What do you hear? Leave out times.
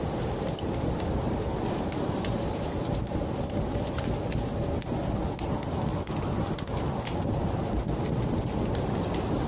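Wood fire crackling in a fireplace: many sharp, scattered pops over a steady low rumble.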